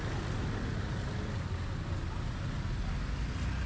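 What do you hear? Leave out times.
Busy street traffic, mostly motorbike and car engines, forming a steady dense noise with a heavy low rumble.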